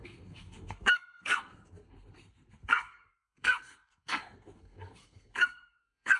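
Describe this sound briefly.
Dog barking.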